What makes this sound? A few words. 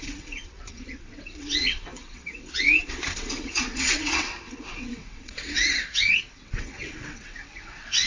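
canary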